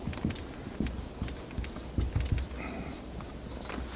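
Marker writing on a whiteboard: faint, short scratching strokes.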